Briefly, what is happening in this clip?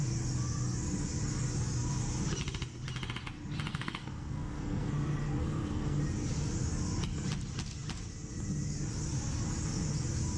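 Airsoft electric guns firing.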